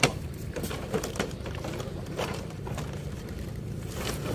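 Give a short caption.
Scattered creaks, knocks and footsteps of several men carrying a heavy log round slung from bamboo shoulder poles.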